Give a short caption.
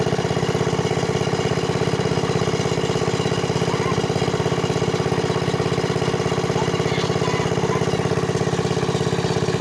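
A small engine running steadily with a rapid, even beat.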